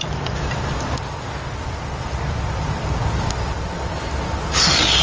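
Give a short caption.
Small kindling fire burning in the slits of a split spruce log, with a few faint crackles and snaps.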